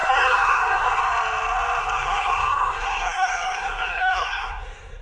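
A man's long scream of terror, very loud, held on one high pitch for about three seconds, then wavering and sliding down before it breaks off.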